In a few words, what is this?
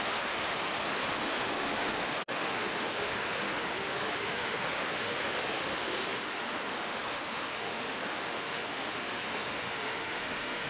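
noise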